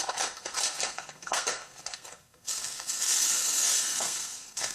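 Trading card packs being handled on a desk: a series of light taps and clicks, then about two seconds of steady rustling of the packs' wrappers, and a few more clicks at the end.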